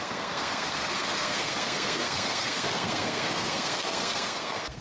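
Ocean surf washing onto the shore as a steady rush, swelling to a peak about three seconds in, then cutting off suddenly near the end.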